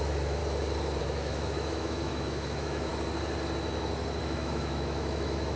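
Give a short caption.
Mack dump truck's diesel engine running as the truck is driven, a steady low drone whose pitch rises and falls with the revs.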